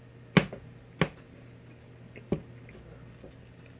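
Three sharp mouth clicks, the first the loudest, while a person chews a mouthful of frosted donut.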